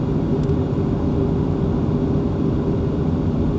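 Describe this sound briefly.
Inside the cabin of a Boeing 737-500, its CFM56 turbofan engines idle on the ground. The sound is a steady drone with a constant hum in it that does not change.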